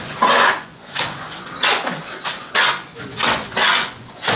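Plastering by hand: a trowel scraping wet plaster mortar out of a wheelbarrow and slapping it onto a wall, in a steady rhythm of about two strokes a second, with a few sharp knocks among the strokes.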